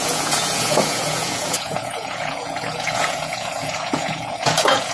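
Palm-fruit fritters deep-frying in hot oil in a metal wok: a steady sizzle with small crackles, and one sharper click near the end.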